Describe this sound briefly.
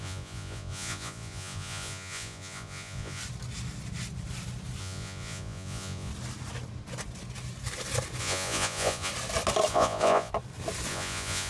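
Light metal clinks and scraping from hands working at a pickup truck's rear differential housing during a fluid service, over a steady low hum.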